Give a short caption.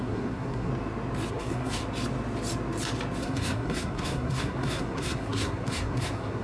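Pastry brush rubbing oil over a sheet of paper on a metal tray: quick back-and-forth brush strokes, a dry scratching and swishing repeated many times.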